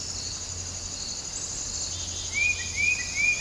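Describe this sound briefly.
A faint, steady high-pitched drone of insects.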